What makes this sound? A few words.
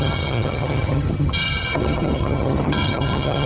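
train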